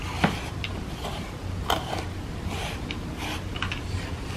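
A grooming brush stroking through a cat's fur in soft, repeated swishes about once a second, with a few light clicks in between.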